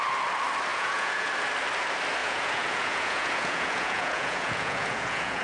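Crowd applauding steadily in a large gymnasium, a dense even clatter of many hands clapping.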